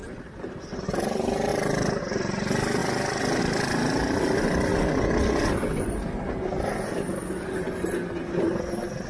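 Shifter go-kart engine running as the kart drives along, its note rising and climbing in level about half a second in, then dropping back to a steadier, lower note just past the middle.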